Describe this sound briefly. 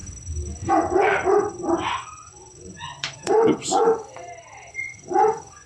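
Small 12 V computer fan spinning the magnets of a homemade magnetic stirrer, a faint steady hum with a thin high whine.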